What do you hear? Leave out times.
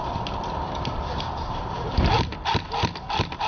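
Airsoft gunfire.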